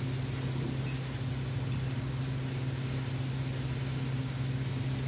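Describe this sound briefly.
Chicken pieces sizzling in oil in a frying pan, turned now and then with a fork against the pan, over a steady low hum.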